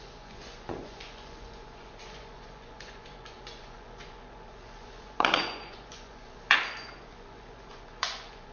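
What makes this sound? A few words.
hand tools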